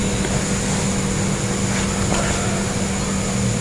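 Steady low hum with a faint hiss, constant throughout with no distinct events: background room noise.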